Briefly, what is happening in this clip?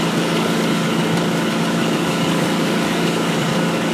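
Heavy truck's diesel engine running steadily at low speed, holding one constant pitch with no revving.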